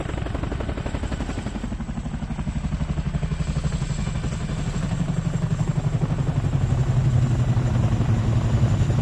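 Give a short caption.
Boeing CH-47 Chinook twin-turbine, tandem-rotor helicopter running at a hover and in flight while carrying an underslung Humvee: steady fast rotor beat over turbine noise.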